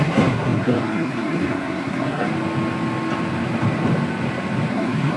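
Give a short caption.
Running noise inside the motor car of a JR 103 series electric train under way.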